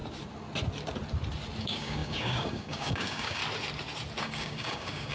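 Scattered light clicks and knocks of things being handled at a wood-stacked fire pit, the sharpest click about two seconds in.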